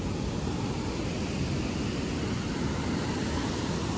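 Steady roar of heavy surf breaking on a beach, with a deep rumble and no separate events.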